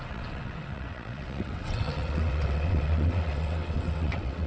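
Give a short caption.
New Holland 8160 tractor's diesel engine running while its trailer tips a load of silage.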